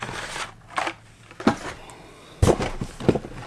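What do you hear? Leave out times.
Carded Hot Wheels die-cast cars in plastic blister packs being pulled from their cardboard shipping case and handled.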